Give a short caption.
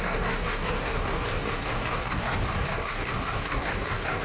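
A 1996 MAN truck's diesel engine idling steadily.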